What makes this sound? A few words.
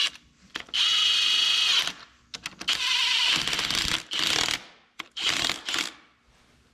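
spray hiss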